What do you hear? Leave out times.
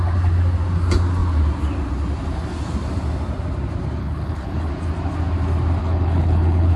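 Low rumble of road traffic.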